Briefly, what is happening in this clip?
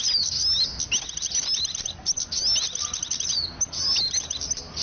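Bird-lure recording of many small songbirds chattering.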